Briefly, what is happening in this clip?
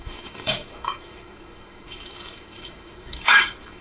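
Salad dressing poured from a small glass jar onto salad in a ceramic dish.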